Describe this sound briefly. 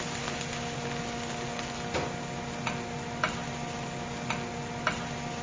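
Metal spatula stirring pork belly in a hot wok just after red wine has gone in.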